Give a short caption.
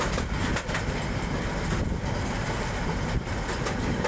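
LHB passenger coaches rolling at speed, heard from on board: a steady rumble with the clickety-clack of wheels over rail joints.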